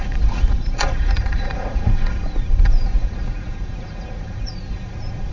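Open-water marsh ambience with a low rumble, one sharp click about half a second in, and a few faint, short, chirping bird calls after it.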